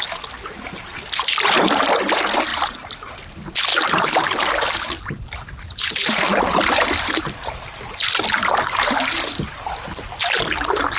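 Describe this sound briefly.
Kayak paddle strokes in the water.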